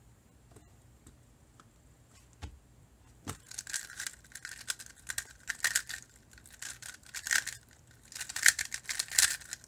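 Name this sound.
twisty puzzle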